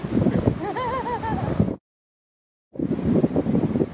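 Wind buffeting a phone microphone, with a short burst of voice about a second in. About two seconds in the sound cuts out completely for nearly a second at an edit, then wind noise resumes with surf beneath it.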